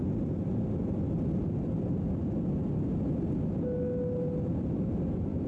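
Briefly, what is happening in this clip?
Steady low roar of jet engines and rushing air heard inside an airliner cabin.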